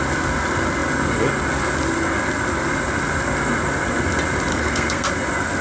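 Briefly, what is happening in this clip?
Steady roar of a propane burner running under a pan of soup.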